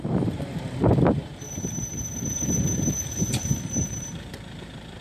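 Road and wind noise of a moving vehicle, with strong gusts on the microphone about half a second in. A thin high whine runs through the middle and stops, leaving a steady low rumble.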